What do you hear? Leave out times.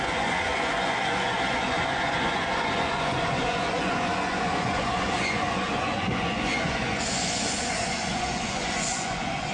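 Train running past close by on the line.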